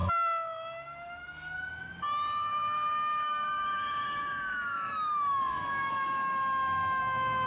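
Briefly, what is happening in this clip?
Fire truck sirens in a run of short cuts.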